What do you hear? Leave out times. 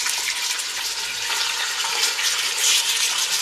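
Chicken pieces sizzling steadily in hot olive oil in a pot as they are sautéed to brown, with an occasional light knock.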